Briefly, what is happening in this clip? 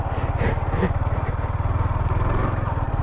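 Yamaha R15 M's single-cylinder four-stroke engine running steadily under load as the motorcycle is ridden up a rough off-road track.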